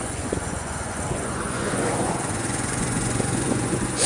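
Small motorbike engine running while riding along a city road, with road and wind noise. A short loud rush of hiss comes near the end.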